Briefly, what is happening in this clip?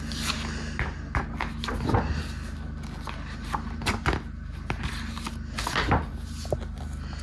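Pages of a large art book being turned and handled by hand.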